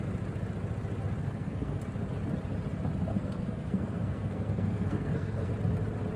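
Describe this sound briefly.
Steady wind buffeting the phone's microphone: a continuous low rush with no pauses.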